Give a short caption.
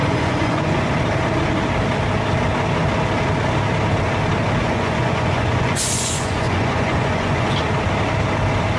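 McNeilus concrete mixer truck's diesel engine running steadily while the drum turns.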